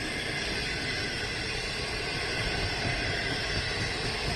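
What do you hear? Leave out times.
Green 25G-series passenger coaches of a China Railway train rolling past on the near track, a steady rush of wheel and rail noise.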